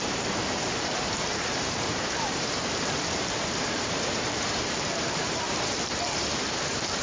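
Tomatoes and onions frying in plenty of oil in a large aluminium pot over a wood fire, giving a steady, even sizzle.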